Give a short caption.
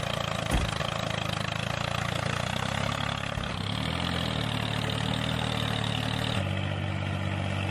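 Engine idling steadily.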